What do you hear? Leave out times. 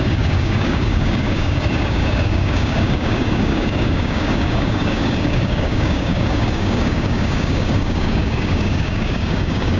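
Double-stack container train on well cars rolling past close by at speed: a steady, loud rumble of steel wheels on the rails with clickety-clack from the rail joints.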